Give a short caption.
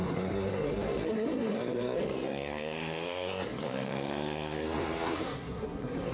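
Honda Monkey Z50 mini bike with a 178cc Takegawa four-valve single-cylinder engine, heard from a following car: the engine's pitch dips and climbs as the bike slows and accelerates.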